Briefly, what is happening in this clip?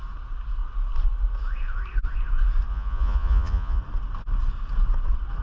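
Wind rumbling steadily on a bicycle-mounted camera's microphone while riding, over the noise of street traffic.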